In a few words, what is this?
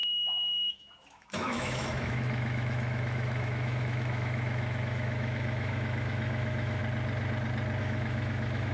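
outboard motor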